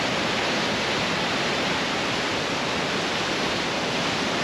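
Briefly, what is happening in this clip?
Great Falls of the Androscoggin River in heavy flow.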